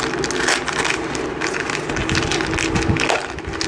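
Plastic wrapping of a Shopkins blind-basket toy being handled and opened: a few sharp crackles and clicks of plastic, the loudest about three seconds in, with a crinkly foil bag being pulled out.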